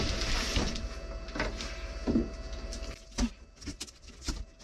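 A large cardboard shipping box being shifted and handled: cardboard scraping for about the first second, then scattered knocks and clicks.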